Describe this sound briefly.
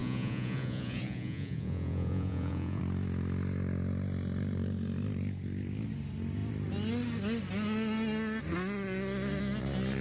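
Several off-road dirt bike engines racing on a dirt course, revving up and down through the gears as the bikes pass, their pitches overlapping and rising and falling.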